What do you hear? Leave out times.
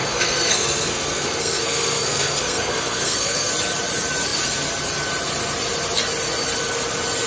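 HEM 1200A automatic horizontal band saw running, its blade cutting through a metal tube under coolant: a steady machine whir with a held mid-pitched tone and a low hum underneath.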